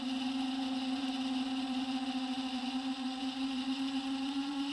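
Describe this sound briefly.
FPV quadcopter's brushless motors and propellers whining, heard from the onboard camera.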